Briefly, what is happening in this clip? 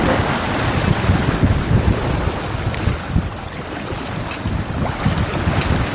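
Water rushing and splashing along the hull of a sailing yacht under way.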